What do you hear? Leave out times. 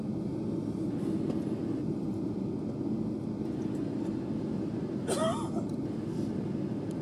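Cabin noise inside a Boeing 777-300: a steady rumble of the engines and airframe while taxiing.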